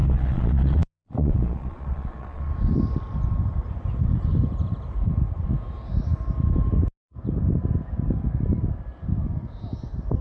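Wind buffeting the microphone in uneven low rumbles, cut to silence twice for a moment.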